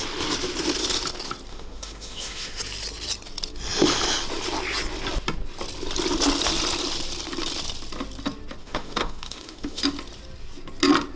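Rattling and clattering as a large clear jar of light pale-green pieces is tipped over and shaken out onto the table, with sharp clinks and knocks of the jar against the tabletop.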